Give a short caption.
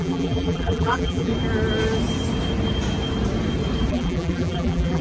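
Busy buffet-restaurant din: a steady wash of room noise and indistinct background voices.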